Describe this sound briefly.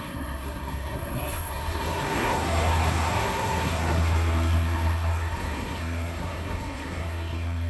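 Red Japanese diesel railcar running on the line: a deep steady engine rumble whose pitch shifts as the train moves.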